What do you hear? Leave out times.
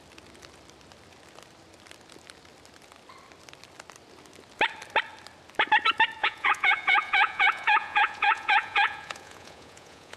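Wild turkey yelping.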